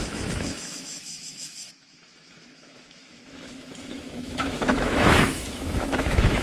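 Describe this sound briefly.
Mountain bike tyres rolling over a rocky trail.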